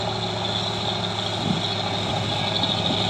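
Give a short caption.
Heavy dump truck's diesel engine labouring at low revs up a steep grade, a steady drone that grows louder as the truck draws near.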